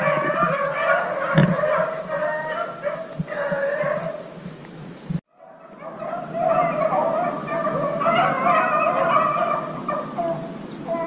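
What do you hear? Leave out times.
A pack of beagles baying and howling as they run a rabbit's scent trail, several dogs' voices overlapping almost without a break.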